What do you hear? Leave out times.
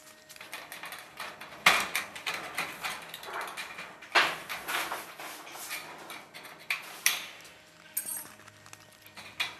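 Tin snips cutting thin Colorbond sheet-steel barge capping flashing in a run of short snips, with the sheet rattling and flexing in the hand.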